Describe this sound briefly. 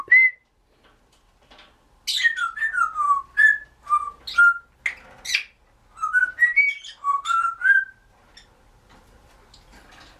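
Timneh African grey parrot whistling in three runs of gliding notes that swoop up and down, mixed with short sharp clicks and harsh notes, with brief pauses between runs.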